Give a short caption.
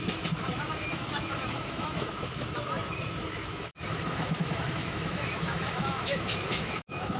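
Train noise.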